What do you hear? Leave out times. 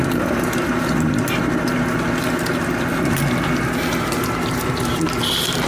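Raccoons and skunks cracking and chewing peanuts in the shell: many sharp, irregular crunches and cracks, over a steady low hum.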